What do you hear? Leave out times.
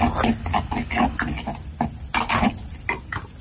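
Food-prep handling noises.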